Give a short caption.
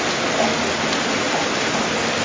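Heavy rain falling steadily, an even unbroken wash of drops with no let-up or thunder.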